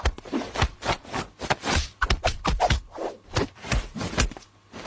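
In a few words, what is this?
slaps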